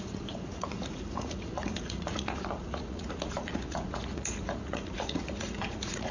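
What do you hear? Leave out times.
A dog biting and chewing watermelon flesh out of a hollowed half rind: a quick, irregular run of small crunching bites.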